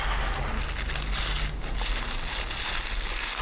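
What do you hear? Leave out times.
Tissue paper being torn and pulled open by hand, crinkling and rustling continuously.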